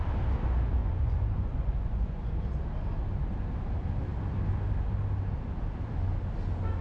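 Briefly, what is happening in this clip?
City street traffic: a steady rumble of passing cars and engines with a wash of road noise.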